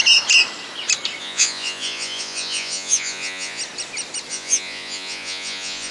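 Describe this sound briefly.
Great spotted woodpecker chick begging from its nest hole.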